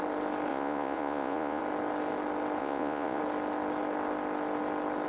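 Steady hum at one fixed pitch, unchanging throughout; the oil in the pan is not yet sizzling.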